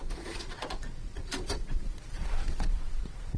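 A 5.25-inch floppy disk sliding into a Commodore floppy drive and the drive door being latched shut: light scraping and a few sharp plastic clicks, then a single dull thump near the end.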